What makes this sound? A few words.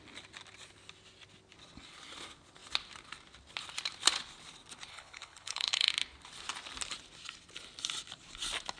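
birch bark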